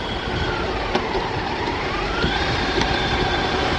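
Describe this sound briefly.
Triumph Thunderbird motorcycle engine running steadily on the road.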